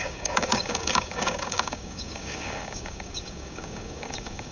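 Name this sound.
can handling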